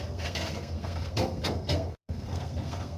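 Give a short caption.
Steady low machinery hum with scattered clinks and knocks of metal being handled.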